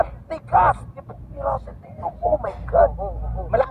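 Indistinct, fragmentary speech, voices heard through a screen's speaker, over a faint steady low hum.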